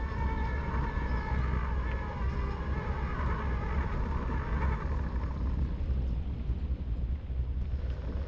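Electric mountain bike's drive motor whining under pedal assist over heavy wind and tyre rumble on the microphone; the whine fades out about five and a half seconds in and comes back near the end.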